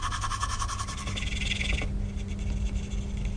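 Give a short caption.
Graphite pencil scratching on paper in rapid back-and-forth hatching strokes, shading in a shadow area.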